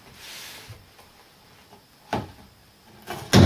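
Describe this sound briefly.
Double-sided tape being peeled by hand off an aluminium track-saw rail.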